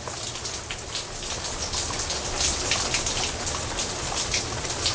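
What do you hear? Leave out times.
Steady rain falling on tree leaves: a dense hiss full of separate close drop hits, growing gradually louder.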